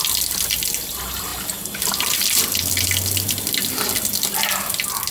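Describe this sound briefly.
Water running from an outdoor tap and splashing into a concrete basin while someone washes under it, with sharp drips and splashes.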